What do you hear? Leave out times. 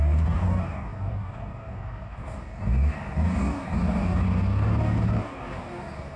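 Off-road 4x4 vehicle engine working over rough ground, revving up and down in short surges.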